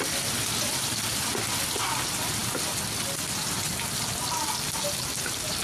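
Sliced sea snail frying in hot soybean oil with chopped garlic: a steady sizzle, with the wooden spatula knocking against the nonstick pan now and then as it stirs.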